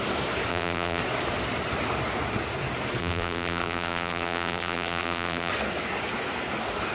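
Rushing water of a canyon stream, a steady, even noise with no breaks.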